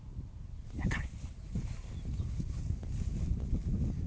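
Cocker spaniel gives one short yip about a second in, over a continuous low rustling.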